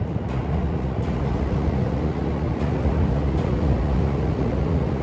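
A JR Hokkaido local electric train pulling out beside the platform: a low rumble of wheels on rails that grows a little louder, broken by about half a dozen uneven clacks as the wheels cross rail joints and points.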